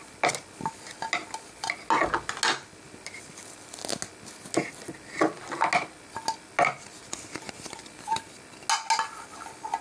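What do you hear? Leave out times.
Hard plastic play-kitchen pieces, a toy frying pan, spatula and tray, tapping and clattering against each other as they are handled: many short, irregular clicks and knocks.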